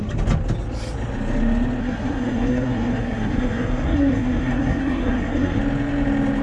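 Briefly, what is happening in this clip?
Tractor diesel engine running at a steady speed.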